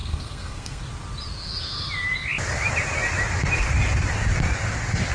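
Outdoor ambience: birds chirping now and then over a low rumble of wind on the microphone. Two sharp clicks come in the second half.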